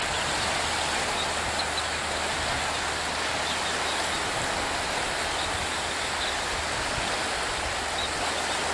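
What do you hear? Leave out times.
Steady, faint outdoor background hiss, with a few faint short high ticks scattered through it.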